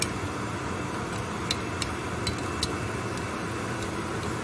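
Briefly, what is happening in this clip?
Potato cubes sizzling as they brown in a stainless steel frying pan, with sharp clicks of metal tongs knocking on the pan as the pieces are turned.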